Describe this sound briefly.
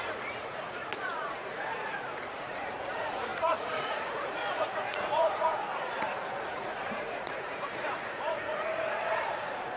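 Ballpark crowd murmur with scattered voices and shouts.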